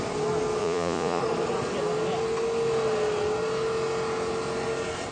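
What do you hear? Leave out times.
A small motor running steadily with a wavering whine, over a hiss.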